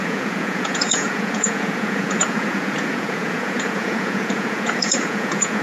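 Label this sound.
computer mouse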